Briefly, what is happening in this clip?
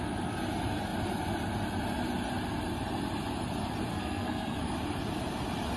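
Forage harvester and tractor engines running steadily while maize is chopped and blown into the trailer.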